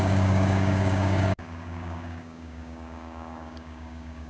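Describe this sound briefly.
Schlüter 1250 Special tractor's diesel engine running steadily under load while pulling a four-furrow plough through the soil, loud and close.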